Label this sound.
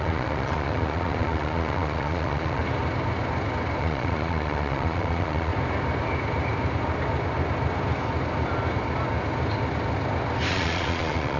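diesel locomotive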